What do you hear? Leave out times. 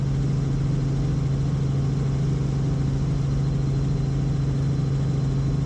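Helicopter in flight: a steady, loud drone of rotors and turbine engine with a deep hum and a faint high whine, unchanging throughout.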